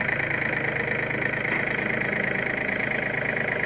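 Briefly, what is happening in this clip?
John Deere 2720 compact tractor's three-cylinder diesel engine running steadily as the front-end loader works a compost pile.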